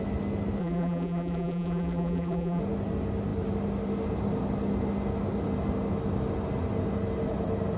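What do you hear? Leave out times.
Airliner jet engines running at idle: a steady whine and hum with several held tones.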